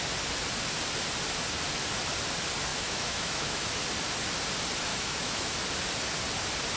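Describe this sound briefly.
Steady rushing of a small waterfall on a mountain stream.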